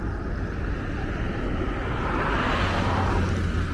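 Wind rumbling on the microphone over road noise, with a passing vehicle that swells and fades about two to three seconds in.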